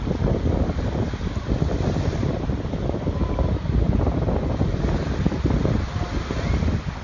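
Wind buffeting the phone's microphone with a steady low rumble and flutter, over small waves breaking and washing up on a sandy shore.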